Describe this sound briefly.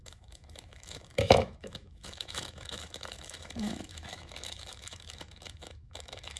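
Crinkling of a clear plastic bag and a foil Pokémon booster-pack wrapper being cut with scissors and handled.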